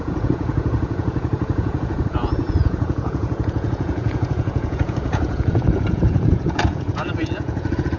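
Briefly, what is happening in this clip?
Small step-through motorcycle engine idling steadily.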